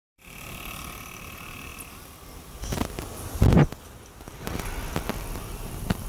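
Mountain bike riding on an asphalt road, heard through a phone held at the handlebars: a steady rumble of tyre and wind noise on the microphone, with a few knocks and one loud thump a little past halfway.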